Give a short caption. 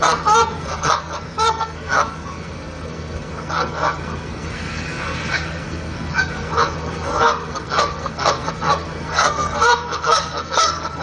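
Canada geese honking.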